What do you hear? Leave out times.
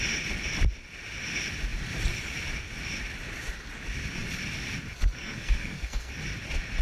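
Wind rushing over the microphone and water rushing past a windsurf board sailing through choppy sea, with frequent irregular low thumps as the board slaps the chop.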